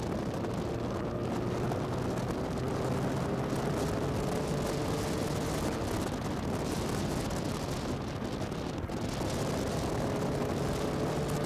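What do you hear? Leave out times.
Tiger sports car's engine accelerating hard, heard from inside the car.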